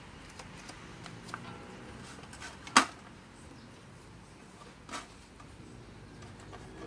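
Scattered small clicks and knocks of hands working among potted plants and scraps, with one sharp, loud click about two and a half seconds in and a softer one about two seconds later.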